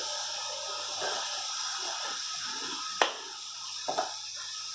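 Cooking oil hissing steadily in a non-stick frying pan just after being poured in. A sharp knock comes about three seconds in, followed by two lighter clicks a second later.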